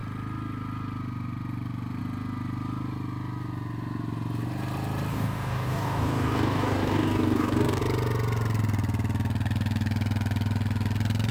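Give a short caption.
ATV engine running as the four-wheeler churns along a muddy trail, its note rising and falling with the throttle.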